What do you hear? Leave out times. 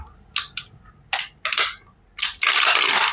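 Crinkling and crackling of plastic as acrylic standee pieces are pressed out of their acrylic sheet and handled. The sound comes as many short crackles.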